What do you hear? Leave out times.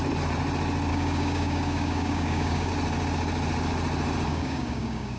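Rear-loading garbage truck's diesel engine running steadily while carts and leaf bags are tipped into the hopper, with a few metallic clanks.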